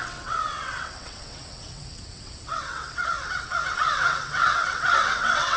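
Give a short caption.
A flock of birds calling at once: many short, overlapping calls that drop in pitch.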